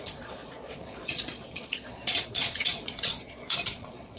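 Chopsticks and a porcelain spoon clinking and scraping against a ceramic bowl of noodle soup. It is a string of quick clinks that starts after about a second and is busiest in the second half.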